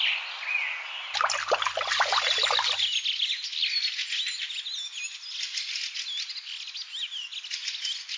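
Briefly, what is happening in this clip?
Several birds chirping and trilling. Short stretches of scratchy rustling noise come and go.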